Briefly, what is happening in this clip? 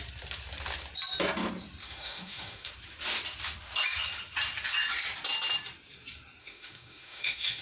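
Small metal and glass objects clinking and rattling in short scattered bursts.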